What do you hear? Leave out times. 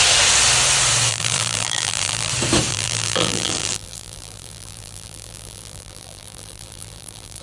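Cha-om and egg batter hitting hot oil in a wok and frying: a loud sizzle that drops to a steadier, quieter frying hiss.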